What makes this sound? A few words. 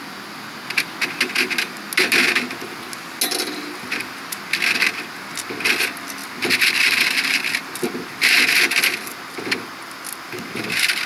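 crystals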